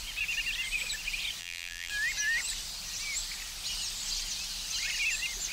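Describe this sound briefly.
Forest ambience: a steady high hiss with many quick, high bird chirps.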